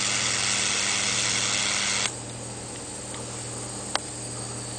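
Small solid-state Tesla coil lighting a homemade xenon plasma ball: a steady hiss over a low electrical hum. The hiss drops sharply about two seconds in while the hum carries on, and a single sharp click comes about three and a half seconds in.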